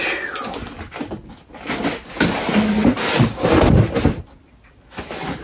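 Vinyl record albums in plastic outer sleeves being rummaged through and pulled from a pile: scattered rustling and knocks, with a dull thump about three and a half seconds in.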